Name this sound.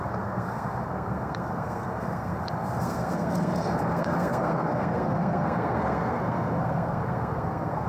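ambient noise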